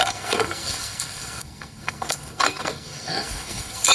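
A cordless band saw winding down at the very start, then a handful of scattered light metallic clicks and clinks as steel chain-link rail pipe and the saw are handled.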